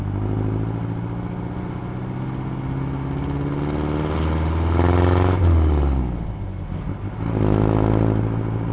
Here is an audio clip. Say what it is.
Sound effects > Vehicles
250802 085228 PH Jeppney sounds
Jeepney sounds. (take 2) I made this recording sitting as near as possible of the rear of a jeepney, pointing the recorder to the exhaust system of the vehicle, while we were travelling through the hills of the province of Batangas, in the Philippines. As you can guess, one can hear the sounds of the jeepney (engine and bumps), as well as those from the surroundings, and slightly, from time to time, voices of the passengers (adults and kids) travelling in the vehicle. Recorded in August 2025 with a Zoom H5studio (built-in XY microphones). Fade in/out applied in Audacity.